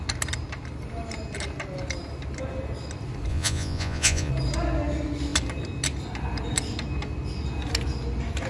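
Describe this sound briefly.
Scattered light metallic clicks and clinks of a socket tool working in the plug wells as new spark plugs are fitted to a Mercedes-Benz W210 engine.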